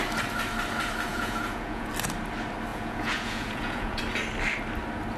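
Steady mechanical hum with a few light knife taps and cuts on a cutting board as a roasted pigeon is carved.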